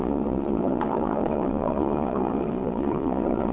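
Steady rushing, gurgling water noise of an aquarium tank.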